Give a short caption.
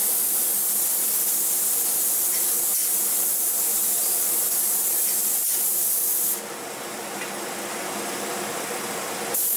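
Spray gun spraying finish onto a wooden cabinet, a loud steady hiss that drops away briefly several times between passes. A steady machine hum runs underneath.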